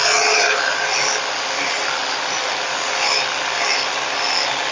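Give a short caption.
Porter-Cable 4.5-inch angle grinder with a wire wheel scouring rust off a steel plate.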